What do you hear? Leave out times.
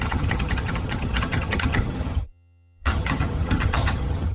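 Computer keyboard keys being tapped over and over, a run of quick clicks, broken by several short spells of dead silence.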